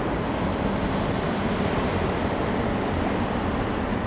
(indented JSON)
{
  "title": "Jimowzod, Koto island - On the road",
  "date": "2014-10-29 17:36:00",
  "description": "On the coast, Traffic Sound, Sound of the waves\nZoom H2n MS +XY",
  "latitude": "22.03",
  "longitude": "121.55",
  "altitude": "14",
  "timezone": "Asia/Taipei"
}